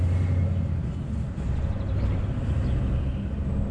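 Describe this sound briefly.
Scania S650's 16-litre V8 diesel engine running as the lorry drives at road speed, a steady low drone whose note rises and falls.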